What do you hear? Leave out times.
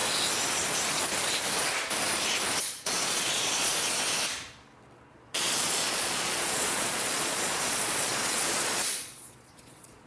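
Compressed-air blow gun blasting dust and lint out of the underside of an industrial sewing machine.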